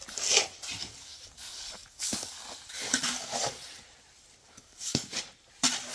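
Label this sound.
rooster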